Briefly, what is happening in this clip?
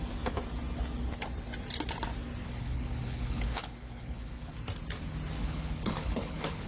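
Steady low mechanical hum with scattered sharp clicks and knocks as the clear plastic carrier canister of a bank drive-through pneumatic tube is taken out and opened.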